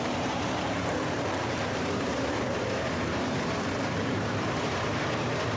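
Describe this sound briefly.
A pack of USRA A-modified dirt-track race cars running together through a turn at race pace. Several engine notes overlap in a steady din, their pitch wavering up and down.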